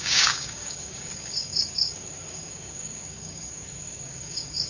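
Steady high-pitched drone of insects in the surrounding vegetation, with a brief swish about half a second in and two sets of three quick chirps, one near two seconds and one near the end.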